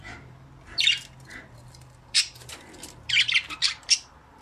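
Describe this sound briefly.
A group of budgerigars chirping and chattering in short bursts of high, rapid warbling, with brief pauses between the bursts.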